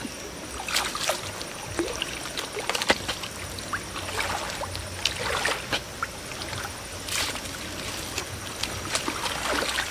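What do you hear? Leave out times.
Shallow river water splashing and trickling as woven bamboo baskets are dipped, scooped through the water and lifted, water running out through the weave.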